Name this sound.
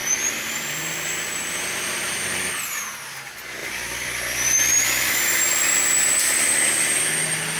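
truck engine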